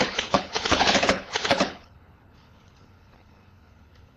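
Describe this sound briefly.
Battery-powered Steyr AUG airsoft gun (electric) firing in full-auto bursts of rapid clicks.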